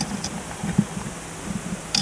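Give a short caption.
Scattered light clicks and taps of a diecast model stock car being handled and turned on a wooden tabletop, a few of them sharper than the rest.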